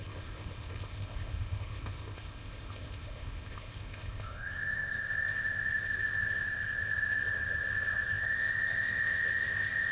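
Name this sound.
frog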